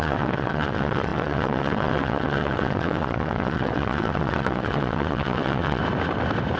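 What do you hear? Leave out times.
Loud, steady engine and road noise of an open-sided passenger vehicle driving along, with wind on the microphone.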